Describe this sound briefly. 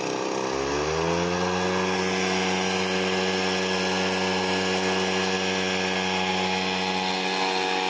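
Backpack leaf blower's two-stroke engine running hard and blasting air.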